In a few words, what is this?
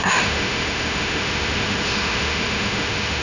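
spoon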